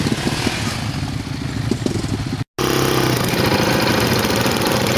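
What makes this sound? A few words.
quad bike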